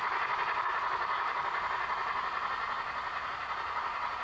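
DCC sound decoder in an OO gauge Bachmann model of the Peppercorn A1 Pacific Tornado playing rapid, steady steam exhaust chuffs through its small speaker, slowly fading as the locomotive draws away.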